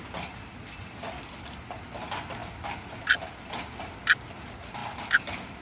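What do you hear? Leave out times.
Rain with scattered drops tapping.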